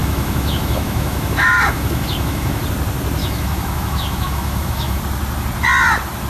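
A crow cawing twice, one short harsh call about one and a half seconds in and another about five and a half seconds in, with faint chirps of small birds and a steady low background rumble.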